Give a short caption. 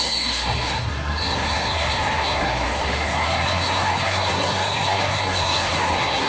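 Crawler bulldozer at work: steel tracks squealing and clanking over a continuous din, with the diesel engine's low note shifting up and down several times as it loads and eases off.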